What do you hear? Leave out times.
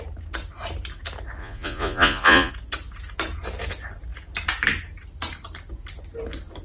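Fried crab shell cracked and pulled apart by hand, with chewing: an uneven run of sharp cracks and clicks.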